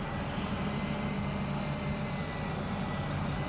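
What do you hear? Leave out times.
Forage harvester chopping maize alongside a Vredo self-propelled silage trailer, their heavy diesel engines running in a steady drone with a steady high whine over it.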